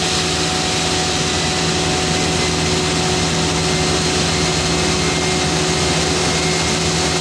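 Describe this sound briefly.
Hammelmann DockBoy high-pressure water-blasting head running: a steady hiss of water jets over a machine hum with a few steady tones.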